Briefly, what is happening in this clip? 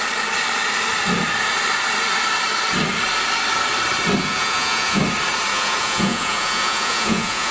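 GWR Manor-class 4-6-0 steam locomotive 7822 Foxcote Manor letting off steam.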